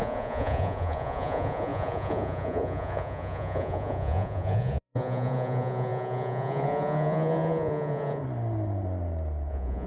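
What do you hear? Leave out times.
GAZ-66 truck's engine running under load while crawling off-road.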